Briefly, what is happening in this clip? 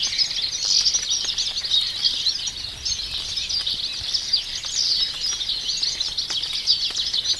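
Dense chorus of many small songbirds chirping and twittering without a break, over a faint low rumble.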